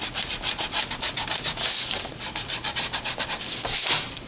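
Stick eraser rubbing back and forth on cardstock in quick, rapid strokes, erasing pencil guide lines.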